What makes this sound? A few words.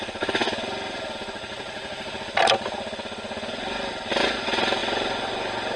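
motorcycle engine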